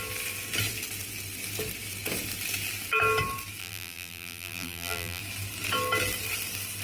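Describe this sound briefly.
Chicken pieces sizzling in oil in a nonstick pot while a wooden spoon stirs them, knocking and scraping against the pan again and again.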